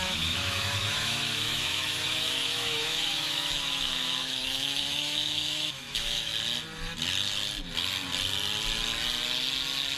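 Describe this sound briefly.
Race car engine heard from inside the car, revving up and easing off over and over through the figure 8 turns, with a steady rushing hiss and occasional loud bangs and jolts.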